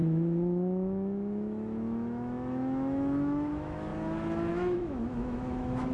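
Porsche Cayman with its mufflers cut out and replaced by straight pipes, pulling through the gears. The exhaust note climbs steadily, drops sharply with an upshift about four and a half seconds in, then holds steady.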